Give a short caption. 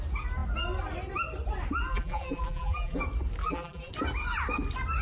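Hands swishing and splashing water lily stems and herbs in a steel bowl of water, with short sharp splashes and knocks. Voices talk throughout in the background.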